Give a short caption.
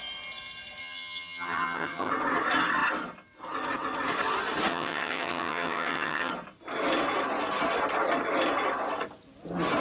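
Electric alarm gongs of a museum burglar alarm ringing, set off by the removal of an exhibit from its contact.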